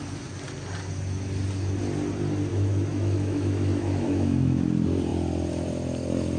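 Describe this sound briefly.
A motor vehicle's engine passing.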